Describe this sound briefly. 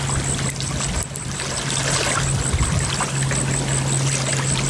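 Wood campfire burning, a soft rushing hiss with faint irregular crackles and pops.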